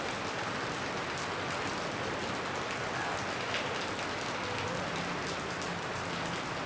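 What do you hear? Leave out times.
Steady rain falling on a wet concrete terrace and into its puddles, with scattered drips.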